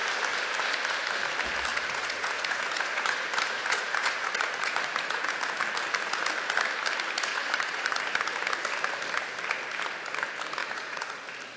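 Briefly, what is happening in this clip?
Audience applauding.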